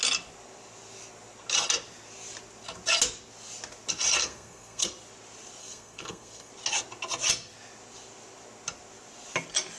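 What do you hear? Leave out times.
Large steel C-clamp used as a bearing press, its screw wound by hand to drive a needle bearing into a motorcycle linkage rocker.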